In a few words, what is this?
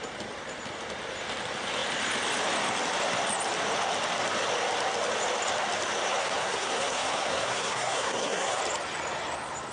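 model train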